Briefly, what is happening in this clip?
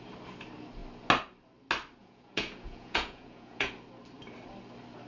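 Meat cleaver chopping into a pig's head on a cutting board to cut the meat away from the bones: dozens of sharp chops, often several in quick succession, with short pauses between runs.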